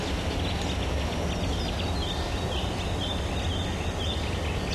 Bushland/Forest Distant Birds and Windy Trees
Recording of ambient birds and wind through the trees at Point Halloran, QLD Australia. This sample has muffled birds and some low rumble and tones from
Captured with a BP4025 microphone and ZOOM F6 floating-point recorder.
forest, nature, wind, birds, bush, ambient, trees, ambience